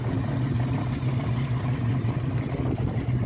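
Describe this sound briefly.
A small boat's engine running steadily with a constant low hum, over the wash of water and wind.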